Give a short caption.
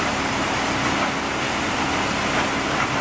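Wood sawdust crusher running with a steady hum and a dense grinding noise as wood scraps are fed in and broken up, with a few sharp knocks along the way.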